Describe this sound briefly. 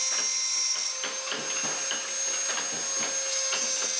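Handheld electric rotary carving tool running with a steady whine as its small burr grinds into the wood, its pitch sagging slightly under load.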